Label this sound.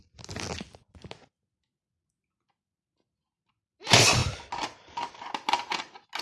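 whistle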